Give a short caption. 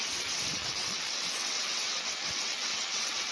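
Hardraw Force, a single 30 m waterfall running low in a dry spell, pouring into its plunge pool: a steady rushing hiss of falling water.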